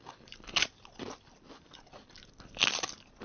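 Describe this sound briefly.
Close-miked eating with the hand.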